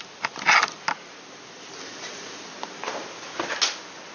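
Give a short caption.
Intermittent rustling and scraping as dry tinder (grass, birch bark, cardboard, shavings) is handled and moved on a rock ledge.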